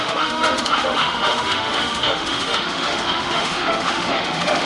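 Tinplate model trains running steadily on the layout's track, a continuous mechanical rumble with a faint pulse about twice a second.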